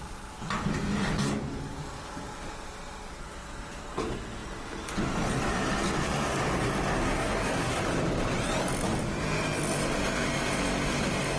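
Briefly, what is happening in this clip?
Work on a steel awning: scattered sharp knocks and clanks of sheet-metal trim and panels being fitted.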